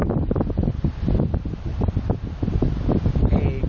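Wind buffeting the camera's microphone: a heavy, gusting rumble that drowns out other sound.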